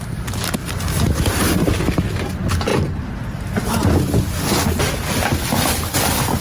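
Items being moved and rummaged through in a dumpster: rustling and a run of short knocks and clatter, with one louder knock about three and a half seconds in, over a steady low hum.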